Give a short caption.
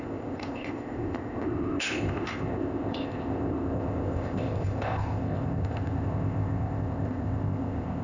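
Scattered crinkles and clicks of a paper leaflet and sealed plastic bags of LEGO bricks being handled.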